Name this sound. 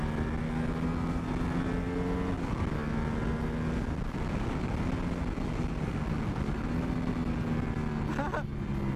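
motorcycle engine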